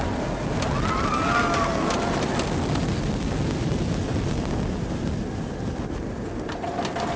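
Wind rushing over the microphone and the rumble of an inverted steel roller coaster train running along its track, heard from a rider's seat. A few short high, wavering sounds ride over it, and there are sharp knocks near the end.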